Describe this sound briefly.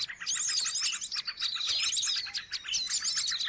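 Small songbirds chirping and trilling without a break: rapid high notes with repeated falling sweeps. It is a masteran lure-call recording for small birds, the kind used to draw in wild birds and to teach caged songbirds.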